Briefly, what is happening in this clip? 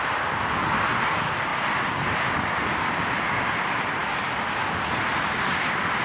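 GE C36-7i diesel-electric locomotive's diesel engine running, a steady unbroken roar with no strokes or breaks.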